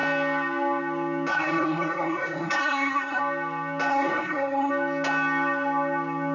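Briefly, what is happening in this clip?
Bronze church bell 'Peter', cast by the Fischer brothers in Trnava in 1930 and tuned to C-sharp, swinging and tolling as a funeral bell.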